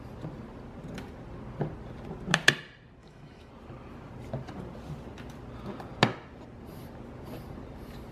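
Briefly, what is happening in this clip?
Hard plastic clicking and knocking as the rear cover of a BMW E90 headlight housing is handled and pressed back onto the housing.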